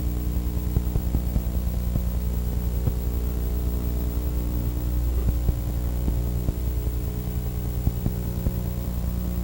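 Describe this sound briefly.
Steady electrical mains hum with faint scattered clicks and crackle. It is the empty soundtrack of an old film-to-tape transfer, and no cars or crowd are heard.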